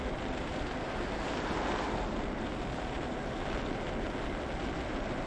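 Steady wind rush over the microphone mixed with the hiss of e-bike tyres on a wet road, while riding in the rain.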